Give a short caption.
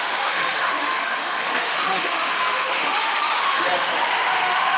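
A volleyball rally in an echoing gymnasium: sharp ball hits on hands and the court, with players and spectators shouting and cheering.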